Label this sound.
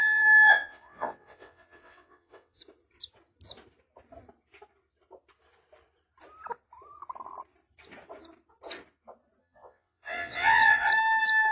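chicken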